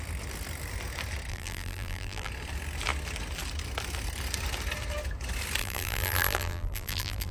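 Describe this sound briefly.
A folding electric bicycle rolls up over a gravel path and stops.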